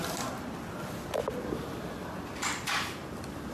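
Light handling noises on a table: two quick sharp clicks about a second in, then two short rustles a second or so later.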